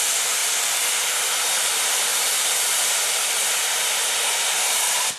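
Small steam locomotive venting steam: a loud, steady hiss that cuts off suddenly a little over five seconds in.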